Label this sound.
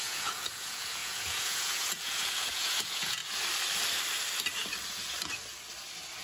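frying food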